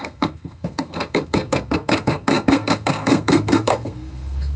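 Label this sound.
ratchet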